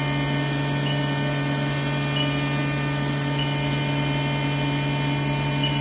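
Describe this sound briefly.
Haas VF-2SS vertical machining center's 12,000 RPM spindle running at a steady 8,500 RPM: an even, constant hum.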